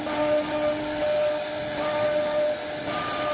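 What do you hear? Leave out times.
CNC router spindle whining as its bit cuts engraved grooves into laminated MDF board, with a steady hiss of cutting.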